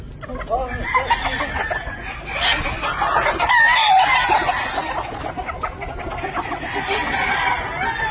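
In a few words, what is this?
rooster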